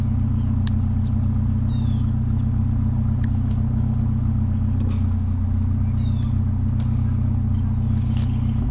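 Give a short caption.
A vehicle engine idling with a steady low hum, with scattered light clicks and knocks of scrap being handled.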